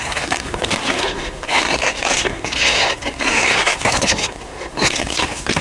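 Scissors cutting through a folded sheet of paper: faint, irregular snips with soft paper crinkle.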